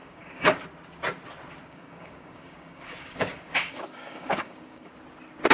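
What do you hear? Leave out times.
Plastic filter drawers of a tower air purifier being slid out and handled: a string of short sliding scrapes and clunks.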